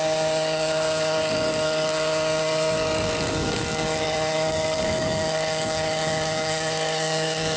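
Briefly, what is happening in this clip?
Helipse HE 300 unmanned helicopter in flight: its 121.6 cc two-stroke engine and rotors running steadily, a continuous pitched drone whose pitch shifts slightly now and then.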